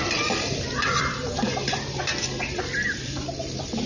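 Sliced onions sizzling in hot sunflower oil in a large aluminium pot as a long metal ladle stirs them, the ladle scraping and clinking against the pot several times. The onions are at the early stage of frying, still pale, on their way to golden brown.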